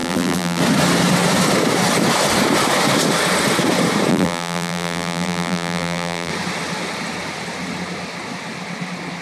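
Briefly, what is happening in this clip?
Irish Rail 2600 class diesel multiple unit (two coupled sets) pulling away.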